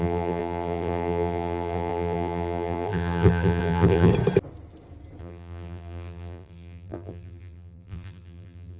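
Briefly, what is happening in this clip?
Stand mixer running with its flat beater, cutting butter into flour for tart dough.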